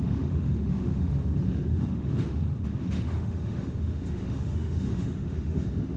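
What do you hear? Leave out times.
Passenger train running on the track, heard from inside a coach: a steady rumble with occasional wheel clicks over the rail joints.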